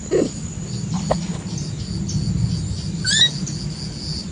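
A quiet background with one brief, high-pitched call that sweeps upward, about three seconds in, and a few faint soft sounds in the first second and a half.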